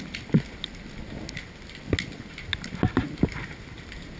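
Muffled underwater noise heard through a GoPro's underwater housing, broken by a few sharp knocks and clicks, the loudest a quick pair a little under three seconds in.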